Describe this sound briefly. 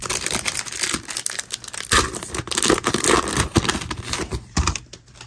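Wrapper of a 1991 Score baseball card pack being torn open and crinkled by hand.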